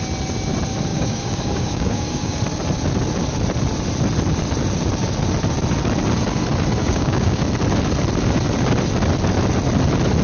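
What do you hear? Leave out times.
Rover Jet 1 kerosene-burning gas turbine car running at speed on track, a steady loud rush with a strong high-pitched hiss over wind noise in the open cockpit.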